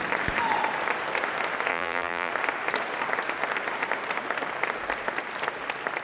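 Audience applauding, many hands clapping together, the applause gradually dying down.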